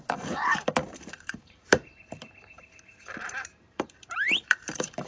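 Rainbow lorikeet playing with a plastic cup on cardboard: sharp knocks and scuffs of the cup against the cardboard, short chattering chirps in the first second, and a quick rising squeak about four and a half seconds in.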